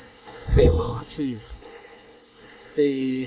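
Steady, high-pitched drone of forest insects, unbroken throughout.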